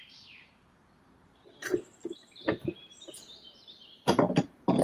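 Small birds chirping faintly in the background, with a few short knocks and clicks from handling the wooden chair parts, the loudest of them just under four and a half seconds in.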